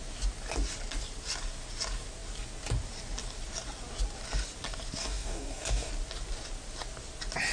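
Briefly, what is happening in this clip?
Stacks of baseball trading cards being leafed through and dealt by hand: card stock sliding and rustling, with scattered light clicks and taps as cards are snapped over and set down on piles.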